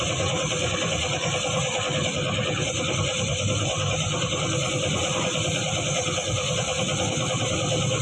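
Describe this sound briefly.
Small air compressor running steadily with a hum, while a paint spray gun hisses.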